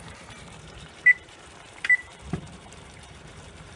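Two short, high beeps from an electric range's touch control panel, about a second apart, as its buttons are pressed to set the kitchen timer. A soft knock follows shortly after the second beep.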